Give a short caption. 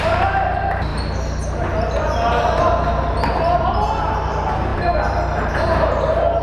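Live sound of an indoor basketball game: a basketball bouncing on the hardwood court, with scattered short calls and shouts from the players, echoing in the large hall.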